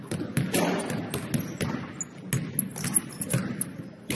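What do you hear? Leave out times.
Basketballs bouncing on a hardwood gym floor, a string of short, irregular thuds.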